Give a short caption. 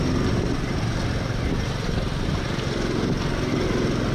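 Honda Trail 110's small air-cooled single-cylinder engine running while the bike is ridden, with wind rushing over the microphone.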